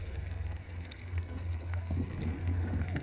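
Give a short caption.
Muffled underwater sound heard through a camera housing.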